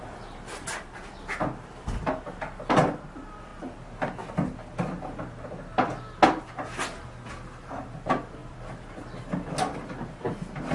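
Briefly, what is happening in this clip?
Solid maple drawers being pushed into and fitted in a black walnut credenza: a string of irregular wooden knocks and bumps as the drawers are set on their runners and adjusted.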